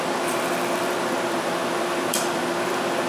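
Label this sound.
welder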